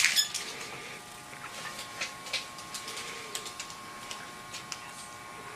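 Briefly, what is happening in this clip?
Surgical instruments and supplies being handled.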